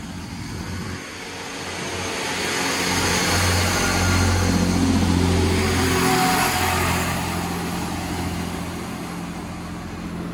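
Northern Class 158 diesel multiple unit running past along the platform: diesel engines drumming over wheel-on-rail noise, growing louder to a peak about halfway through as the cars go by, then fading as the train moves away.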